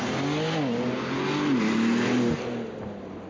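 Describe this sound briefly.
BMW G8x M3/M4 twin-turbo inline-six revving: it cuts in suddenly, climbs in revs, drops back.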